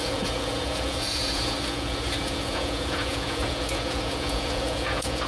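Dry, stale bread buns being torn into pieces by hand over a slow-cooker crock: faint scattered crackles and rustles with a few small clicks, over a steady low hum.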